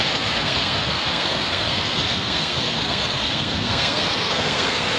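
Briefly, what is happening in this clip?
Ocean surf: small waves breaking and washing up over the sand at the water's edge.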